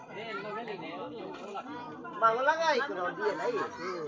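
Several people chatting at once with overlapping voices, quieter at first, with one voice growing louder a little over halfway through.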